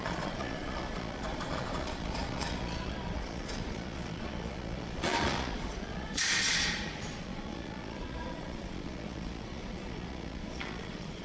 several touch screens for product browsing, it seems as if someone is knocking on the inside of the screen
the city, the country & me: june 16, 2010
Berlin, Germany, 16 June 2010